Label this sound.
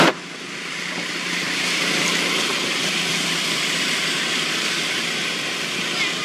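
ambient noise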